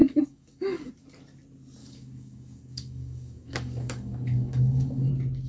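A man drinking from a soda can: a few faint clicks of the can against the mouth, over a low steady hum that grows louder in the second half.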